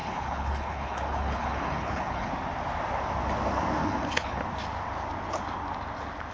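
A car passing on the road, its tyre noise swelling to a peak about halfway through and then fading, with a sharp click about four seconds in.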